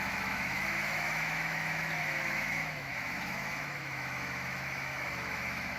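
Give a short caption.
Ural 4320 6x6 truck's diesel engine revving hard under heavy load as the log-laden truck pushes through deep mud.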